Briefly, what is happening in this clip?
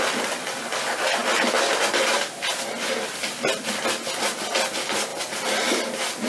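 Shaving brush working soap lather over a stubbled face and neck: faint, continuous wet swishing and fine crackling of the bristles and bubbles.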